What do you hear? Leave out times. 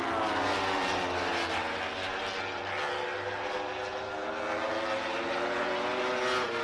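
A close pack of MotoGP four-cylinder race bikes screaming past at racing speed, several engines overlapping, their pitch rising and falling as they accelerate, shift and brake.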